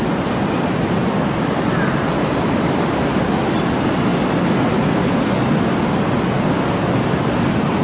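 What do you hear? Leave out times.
Steady outdoor rushing noise, with no clear events in it.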